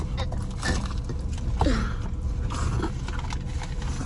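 Close-up chewing and mouth sounds of someone eating fast food, wet smacks and small clicks, with one short falling hum about two seconds in.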